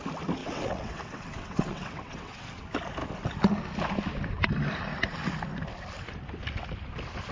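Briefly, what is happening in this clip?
Kayak paddle blades dipping and splashing in sea water in a run of repeated strokes, with water lapping against the plastic kayak hull and wind buffeting the microphone.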